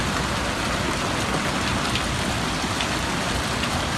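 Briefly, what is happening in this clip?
Steady rain falling.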